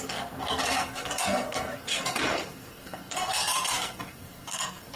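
Small metal parts clicking and clinking as a diamond-tip saw blade and its washer and nut are fitted onto the motor shaft of a small 4-inch table saw: a run of short, sharp clinks, loudest around three and a half seconds in, thinning out near the end.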